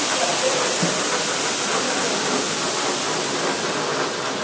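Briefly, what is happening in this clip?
High-pressure water jets of an automatic touchless motorcycle wash spraying with a steady hiss that slowly fades.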